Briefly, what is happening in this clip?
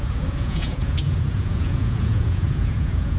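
Steady street traffic, vehicle engines running past, with scattered sharp clinks and knocks.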